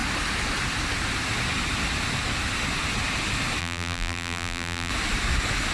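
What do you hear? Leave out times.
Steady rushing of a shallow stream's running water.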